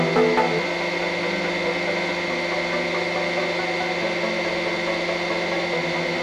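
Hydraulic press's pump motor running idle with a steady drone.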